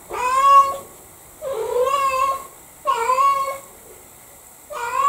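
Silver tabby American Shorthair cat meowing four times, each call lasting about half a second to a second. They are lonely calls for an absent owner.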